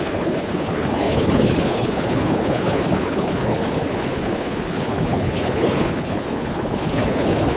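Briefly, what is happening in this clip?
Sea waves breaking on a beach and washing up the shore.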